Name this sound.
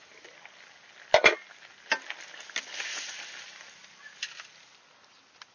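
frying pan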